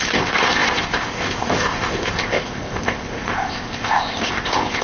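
Live land crabs in a plastic tub, their shells and legs clicking and scraping against the tub and on wet grass as a hand rummages among them to pick one out. Irregular short clicks and rustles, busiest in the first second.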